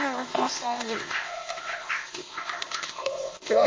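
Indistinct voices, with a short animal call near the end.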